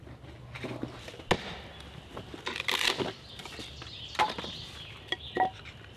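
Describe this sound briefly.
Hatchet chopping and splitting wood into kindling on a chopping block: a run of sharp chops at irregular intervals.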